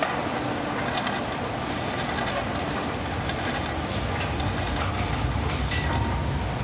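Steady mechanical rumble and hiss of a commuter-rail station, with scattered sharp clicks and ticks. The low rumble swells toward the end.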